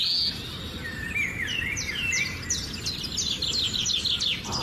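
Small birds chirping in quick, high runs of repeated chirps, over a faint steady background hiss. A soft rushing noise comes in near the end.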